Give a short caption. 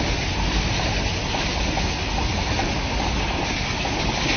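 Freight train of open steel wagons passing close by, its wheels running steadily on the rails.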